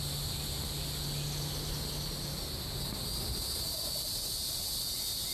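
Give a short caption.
Hieroglyphic cicada (Neotibicen hieroglyphica) singing.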